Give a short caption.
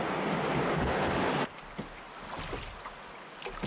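Loud rushing of river rapids with a few knocks as a man climbs into a drift boat.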